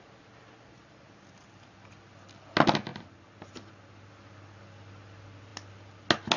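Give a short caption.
Workbench handling noises: a few short clicks and clatters as jumper wire and small parts are pushed into a solderless breadboard and tools are handled on a cutting mat.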